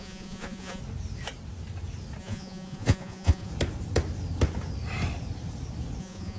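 Sharp metallic knocks and clacks from work on an old bicycle: a few light clicks, then five sharp knocks in quick succession near the middle. A bird repeats a short falling call throughout.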